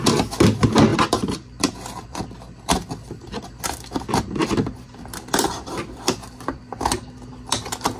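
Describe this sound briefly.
Needle-nose pliers clicking and scraping against the steel housing, chrome trim ring and spring-wire retaining clips of a 1966 VW Beetle headlight assembly as the clips are pried out: a scattered run of sharp metallic clicks and taps, with a faint steady hum underneath.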